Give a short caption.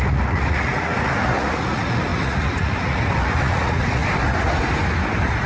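Steady traffic noise from a highway right beside the spot, with wind on the microphone.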